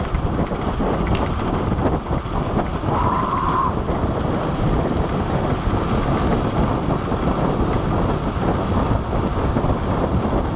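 Wind buffeting an action camera's microphone as a BMX bike is ridden fast down an asphalt path, a steady loud rush with tyre noise from the pavement underneath.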